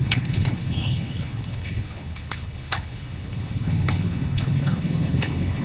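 Light metallic clicks and ticks, irregularly spaced, from a screwdriver, ring spanner and feeler gauge working a rocker-arm adjuster screw and locknut while valve tappet clearance is set. A low steady hum runs underneath.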